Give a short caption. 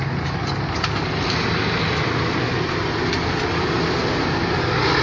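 M-84 main battle tank's V12 diesel engine running under load as the tank drives over gravel, with its tracks crunching across the stones.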